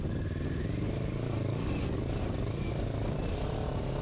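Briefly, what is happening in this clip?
Kawasaki Versys 650 parallel-twin engine running at low speed on a rough dirt track.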